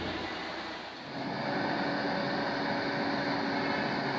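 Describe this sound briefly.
Heavy tractor-trailer diesel engines running loud as the trucks pass, the engine note rising and falling over the first two-thirds. After a brief dip it gives way to a steadier, slowly climbing engine tone.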